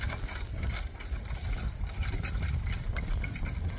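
Wind buffeting the microphone with an uneven low rumble, over irregular clicking and rattling from the draft horses' harness and the horse-drawn walking plough as it is pulled through the field.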